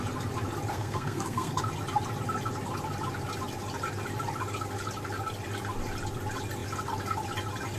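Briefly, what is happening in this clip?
Aquarium internal power filter running: a steady low hum with water trickling and many small bubbles popping, plus a couple of brief louder drips or ticks.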